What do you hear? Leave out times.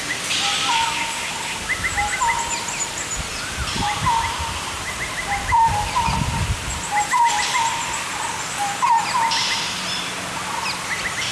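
Birds calling.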